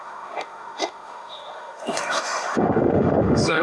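A few faint knocks, then from about three seconds in a low, uneven rumble of wind buffeting the microphone.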